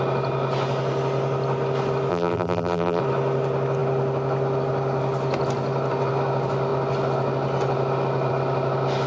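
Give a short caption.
Volvo B9TL bus's nine-litre six-cylinder diesel heard from inside the bus, running with a steady low drone.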